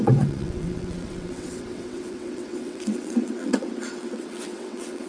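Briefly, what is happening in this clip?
Handling of a bottle jack under a wooden support post.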